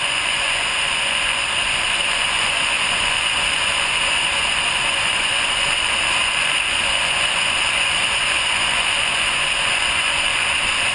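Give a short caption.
Steady rush of air over a nose-mounted GoPro on a Slingsby Vega glider in flight: a loud, even hiss strongest in the upper-middle range, with no engine.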